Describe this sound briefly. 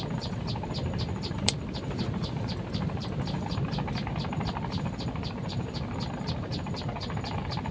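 Insects chirping steadily in a high, fast, even pulsing, over a low steady rumble.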